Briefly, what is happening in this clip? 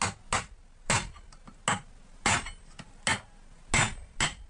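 Hammer knocking on the metal end cover of an air-cooler fan motor to loosen it from the motor body. The knocks are sharp and metallic, some ringing briefly.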